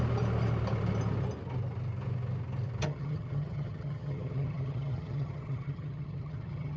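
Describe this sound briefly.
Bulldozer engine running as the machine moves off.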